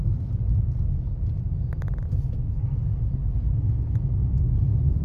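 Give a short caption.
Car cabin noise while driving: a steady low rumble of the engine and tyres on the road. There are a few brief louder bumps along the way.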